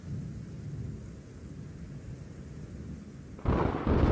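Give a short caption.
Steady rain hiss.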